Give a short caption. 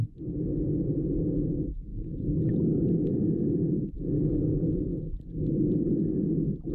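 Muffled underwater sound through a GoPro Hero7's waterproof housing.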